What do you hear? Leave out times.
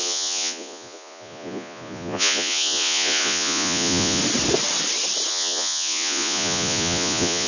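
Die-casting machine's multi-nozzle spray head spraying release agent into the open die, a steady hiss.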